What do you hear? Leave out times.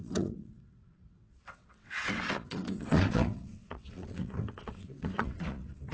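Irregular knocks and clatter of rummaging through drawers and cupboards.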